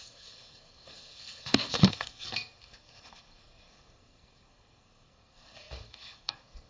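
Handling noise of a camera pressed into an animal's fur: a burst of rustling and clicking knocks about one and a half seconds in, and a shorter group of knocks near the end.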